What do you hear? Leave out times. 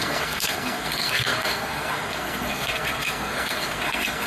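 Hands handling a small wooden toy train and turning its wheels and axle to wind on the rubber band: faint, irregular light clicks and taps.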